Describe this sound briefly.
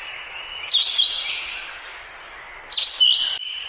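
Birds singing: runs of quick, high chirps, many of them falling in pitch.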